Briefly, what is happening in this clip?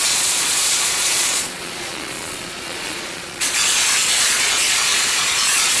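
Robotic MIG welding arc crackling and hissing in a series of welds.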